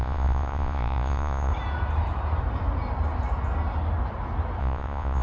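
Steady low rumble of wind on the microphone, with a few faint bird chirps about a second in.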